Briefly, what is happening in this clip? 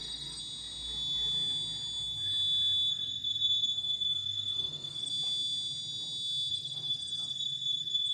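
Piezo buzzer on an embedded safety-alarm board sounding one steady, shrill, high-pitched tone, the alert raised by the board's earthquake (vibration) sensor.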